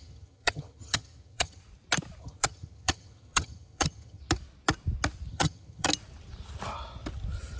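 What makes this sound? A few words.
machete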